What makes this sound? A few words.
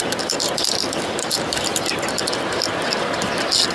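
cotton swab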